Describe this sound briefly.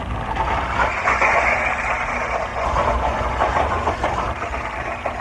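Small electric motor of a toy RC car running as it is driven across a gravel driveway, its tyres on the stones giving a steady noisy whirr with a few faint clicks.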